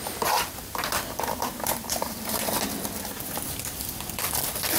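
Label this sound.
shrink wrap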